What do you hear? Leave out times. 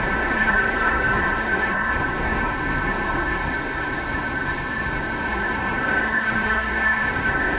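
Homemade mini vacuum built from a 12 V CPU fan in a cardboard box, running steadily and drawing air through its hose. It makes a whine of several steady high tones over an airy hiss.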